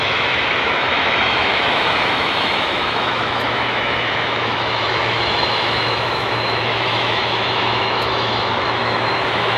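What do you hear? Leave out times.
Boeing 767 jet engines running at taxi power: a steady rushing rumble with a thin high whine.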